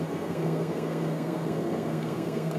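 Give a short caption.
Steady electrical hum of a running appliance.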